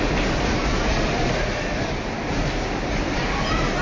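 Bumper cars rolling across the rink floor, a steady low rumble.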